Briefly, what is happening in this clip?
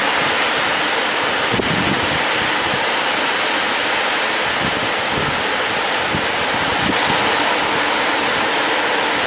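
Sea surf breaking and washing in close by: a steady rush of water, with a few brief low thumps.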